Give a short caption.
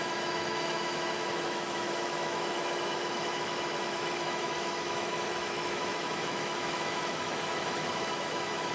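Aircraft engine noise heard from on board.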